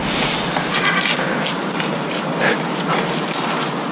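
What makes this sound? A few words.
breathing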